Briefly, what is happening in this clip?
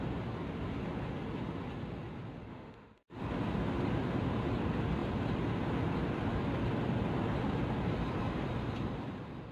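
Steady engine and road noise of an intercity coach on the move.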